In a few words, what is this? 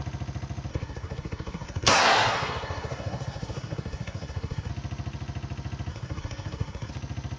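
revolver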